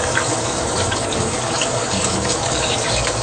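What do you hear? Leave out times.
Hot oil sizzling in a skillet where an egg-battered fish fillet is frying: a steady hiss with small scattered pops.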